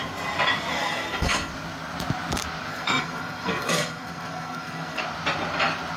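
Dishes and cutlery clattering: plates and utensils knocked together and set down in a series of irregular knocks and clinks, several ringing briefly.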